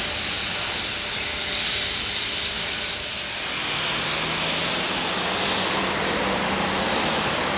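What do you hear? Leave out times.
Airbus A350-900's Rolls-Royce Trent XWB turbofans running at taxi power as the airliner rolls past, a steady jet whine over a rumble.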